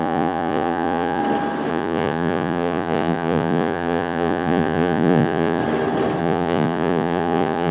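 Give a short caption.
A car driving steadily, with engine hum and road noise heard from inside the cabin; the engine's pitch shifts now and then.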